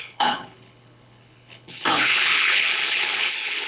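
Two short knocks, then about two seconds in raw chicken pieces hit hot olive oil in a stainless steel stockpot and start sizzling loudly. The sizzle then keeps on steadily as the chicken fries.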